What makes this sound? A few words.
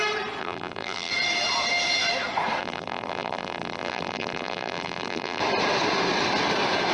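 train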